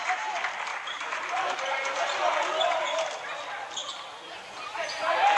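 Basketball being dribbled on a hardwood gym floor, with indistinct spectators' voices echoing through the gym; the voices grow louder about four and a half seconds in.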